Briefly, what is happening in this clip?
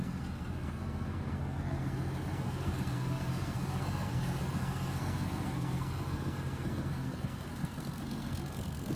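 Ford Mustang inline six-cylinder engine idling steadily.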